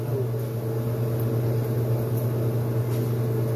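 Steady low electric hum of a kitchen appliance motor running, with no change in pitch or level.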